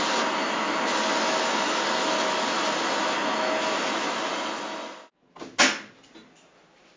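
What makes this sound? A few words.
sandblaster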